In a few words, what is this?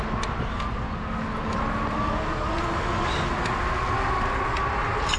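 bicycle ride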